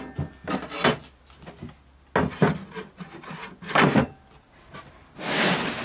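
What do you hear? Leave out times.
Handling of a cordless circular saw clamped in a plywood guide jig with toggle clamps. A few sharp, spaced-out clicks and knocks come first.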